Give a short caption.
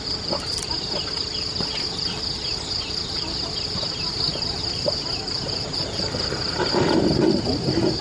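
Insects chirring in a steady high trill throughout.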